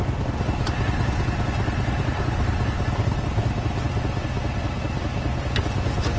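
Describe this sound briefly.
Ford F-250's 6.2-litre V8 engine idling steadily.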